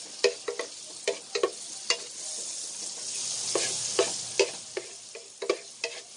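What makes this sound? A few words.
frying butter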